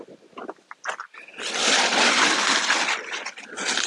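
Sunflower leaves and stalks rustling and crunching as they are handled, with a dense rustle lasting about a second and a half in the middle among lighter scattered crackles.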